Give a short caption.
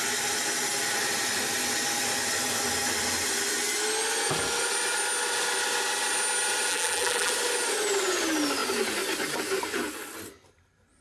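Electric drill spinning a circular saw blade in a homemade table saw and cutting through laminated chipboard, a steady motor whine that sits lower in pitch while the blade is in the cut.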